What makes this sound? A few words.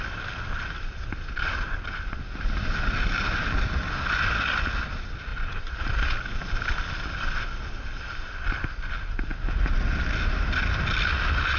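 skis on snow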